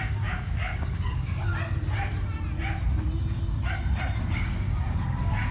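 A dog barking in short, repeated yips, several in quick succession and then spaced out, over a steady low rumble.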